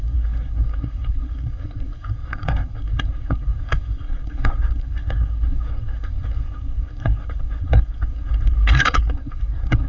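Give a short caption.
Steady low rumble of wind and movement on a body-worn action camera during a trail run, with scattered knocks from footfalls and the camera jolting.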